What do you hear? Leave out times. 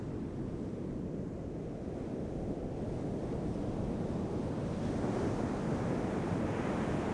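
Ocean surf breaking on a beach: a steady rush of waves that swells and eases in about three slow surges.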